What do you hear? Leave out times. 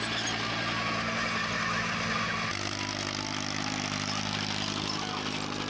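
Vintage Fiat crawler tractor's diesel engine running steadily under load while pulling a plough.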